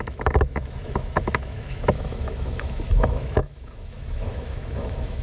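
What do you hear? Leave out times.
Windsurfing under sail: wind rumbling on a boom-mounted camera's microphone and water rushing and splashing past the board, with irregular splashes.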